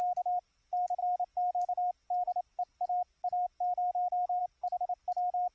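Morse code sidetone from a 555 square-wave oscillator, cleaned up by a HI-PER-MITE active CW bandpass filter. A single clean tone is keyed in quick dits and dahs, with no harsh harmonics or key clicks.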